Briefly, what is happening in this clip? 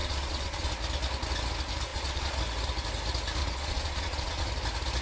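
Freshly built Ford 428 FE V8 engine idling steadily, a rapid even run of firing pulses with a strong low rumble.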